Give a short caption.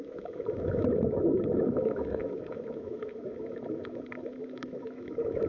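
Scuba breathing heard underwater through the camera housing.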